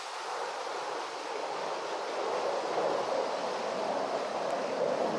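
Steady rushing noise with no distinct events, a little louder in the middle.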